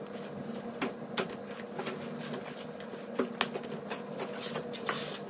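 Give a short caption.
Long cardboard shipping boxes being unpacked by hand: an irregular run of clicks, taps and scrapes as plastic strapping is cut and the cardboard and tools are handled, over a faint steady hum.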